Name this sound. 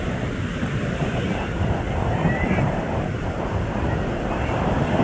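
parrot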